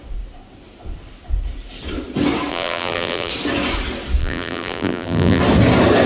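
Toilet flushing: a rush of water that starts about one and a half seconds in and grows louder toward the end.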